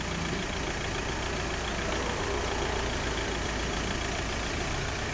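Steady street traffic noise with an engine running, and a single low thump near the end.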